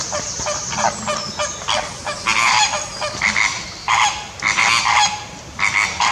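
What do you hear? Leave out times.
Greater flamingos honking.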